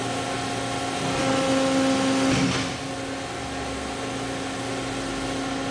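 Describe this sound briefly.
Hydraulic power unit of a 795-ton molding press running with a steady whine of several tones.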